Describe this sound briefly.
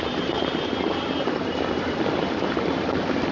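Vehicle horns honking in stalled traffic.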